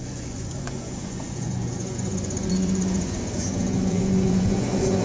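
A low, steady engine drone that grows gradually louder.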